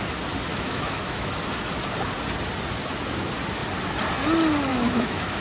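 Steady rush and splash of running spring water pouring from a dragon spout into a rocky pool. A brief voice sound is heard about four and a half seconds in.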